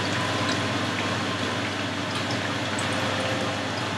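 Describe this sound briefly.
Steady low room noise.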